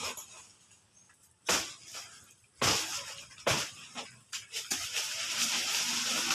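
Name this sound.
banana plant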